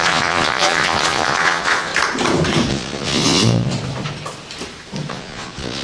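A roomful of people applauding, with several voices talking over the clapping. The clapping thins out about halfway through and the room grows quieter.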